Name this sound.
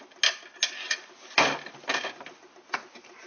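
electric screwdriver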